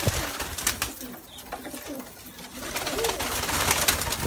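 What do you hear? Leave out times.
Several Trakya makaracı pigeons cooing on and off.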